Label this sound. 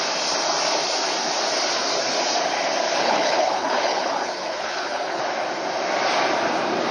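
jet engine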